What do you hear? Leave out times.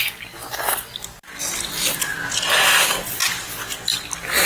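People biting and chewing frozen homemade fruit ice pops.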